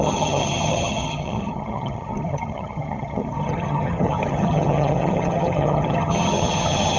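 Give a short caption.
Scuba diver breathing through a regulator underwater.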